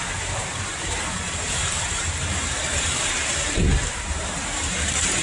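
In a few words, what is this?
thump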